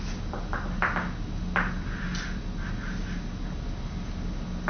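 Chalk on a blackboard: a few short taps and scraping strokes as lines are drawn, spread through the first half and again near the end. A steady low hum runs underneath.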